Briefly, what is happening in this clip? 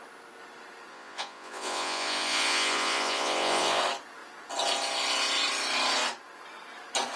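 A wood lathe spins up with a rising whine.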